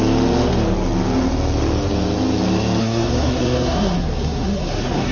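Motorcycle engine accelerating hard, its pitch climbing steadily, then dropping at a gear change about three and a half seconds in and climbing again.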